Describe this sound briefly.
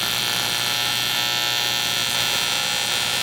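AC TIG welding arc buzzing steadily on the cracked aluminium case of a 1947 Harley-Davidson knucklehead engine.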